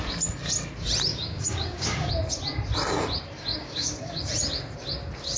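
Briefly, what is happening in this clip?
Sunbird calling.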